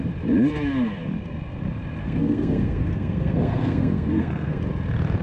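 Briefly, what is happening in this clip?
KTM 300 XC two-stroke dirt bike engine under the rider, revving up and down continually as the throttle is worked along a tight, rutted woods trail.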